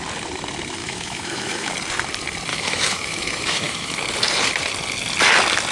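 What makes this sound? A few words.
water stream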